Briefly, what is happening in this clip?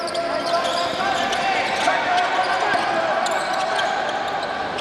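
A basketball dribbled on a hardwood court in a large indoor hall, with voices calling out throughout and short sharp knocks scattered through.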